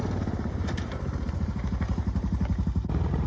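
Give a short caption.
Honda Recon 250 ATV's single-cylinder engine running as it rides past on pavement.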